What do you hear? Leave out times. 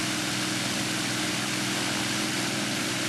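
Avro Lancaster's four Rolls-Royce Merlin V12 engines running together with propellers turning, a loud, steady drone that holds one note throughout.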